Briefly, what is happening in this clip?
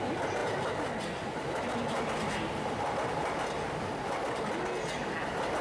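Electric commuter trains running past on the station tracks.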